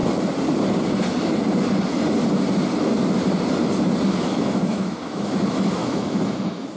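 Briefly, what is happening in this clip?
Container freight train passing at speed. A steady whine as it approaches.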